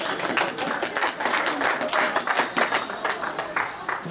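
A small crowd of spectators clapping, a scattered round of applause made of many quick overlapping handclaps, faint and distant.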